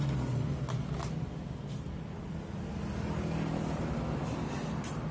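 Bosch cordless drill being test-run after a trigger replacement. Its motor hum dies away just after the start and comes back fainter later, with several sharp clicks in between.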